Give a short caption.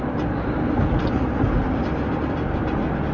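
Steady road and engine noise inside the cabin of a moving van.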